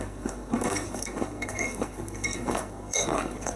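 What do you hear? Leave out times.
Close-up eating: chewing fried potatoes and pickled vegetables.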